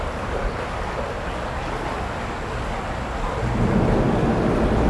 Under the bridge, The sound of water, Traffic Sound
Sony PCM D50+ Soundman OKM II